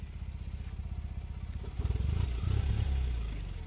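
Small pickup truck's engine running with an even low pulse, revving up under load about halfway through and easing off near the end.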